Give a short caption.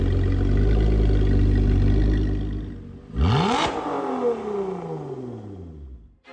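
Lotus Emira engine and exhaust running steadily with a deep rumble.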